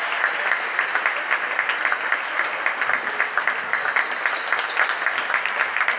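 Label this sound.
clapping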